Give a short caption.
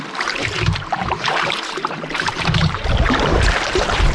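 A sea kayak being paddled: a double-bladed paddle dips and splashes again and again, and water laps against the hull in choppy water.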